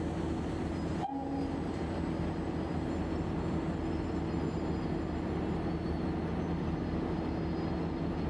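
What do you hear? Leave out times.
A train running at the station.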